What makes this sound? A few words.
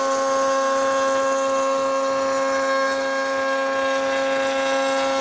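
router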